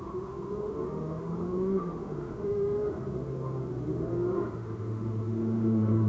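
Drift cars' engines revving up and down in the distance, the note rising and falling with throttle, growing louder toward the end as the cars come closer.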